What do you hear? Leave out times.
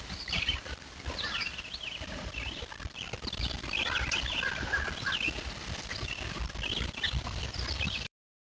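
Trail camera audio of many short, scattered bird calls over a steady low rumble.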